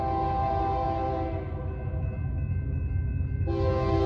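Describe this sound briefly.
Multi-chime air horn of an approaching BNSF diesel freight locomotive.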